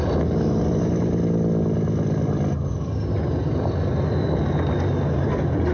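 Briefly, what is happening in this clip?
Heavy truck engine running steadily and loudly.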